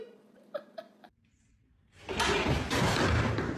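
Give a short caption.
A sharp knock.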